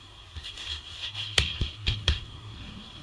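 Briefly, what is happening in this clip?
Hands folding and pressing an oiled sheet of msemen dough on a wooden tabletop.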